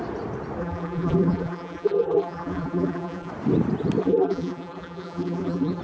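A pigeon cooing: short low notes spaced about two seconds apart. Faint high chirps of small birds sound over gusts of low wind rumble on the microphone.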